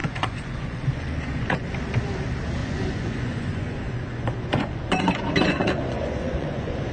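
A metal ladle clinking against a large aluminium soup pot: scattered single clinks, then a quick cluster of louder clinks a little past halfway, over steady background noise.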